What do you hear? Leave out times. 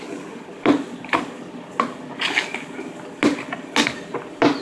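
A spoon stirring a thick white slime mixture in a plastic bowl, knocking against the bowl several times at irregular intervals.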